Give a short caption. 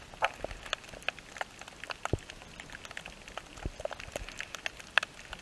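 Underwater crackle: irregular sharp clicks and pops, a few of them fuller and louder, over a faint steady hiss, as picked up by a camera held underwater.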